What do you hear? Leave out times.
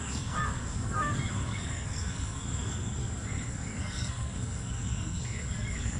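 Outdoor bird chorus: many short calls from several birds scattered throughout, over a steady low rumble and a faint steady high whine.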